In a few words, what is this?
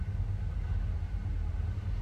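diesel locomotive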